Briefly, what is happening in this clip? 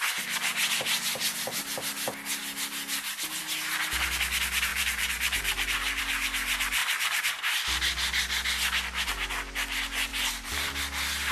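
Hand sanding a wooden cabinet door with a flexible abrasive sanding sponge: a rasping scrub in repeated back-and-forth strokes, swelling and fading with each pass. The surface is being roughened to key it for primer.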